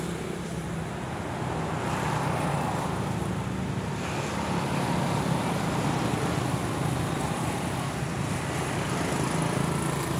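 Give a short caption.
Double-headed CC201 and BB303 diesel locomotives running as the train approaches from a distance: a steady low engine drone.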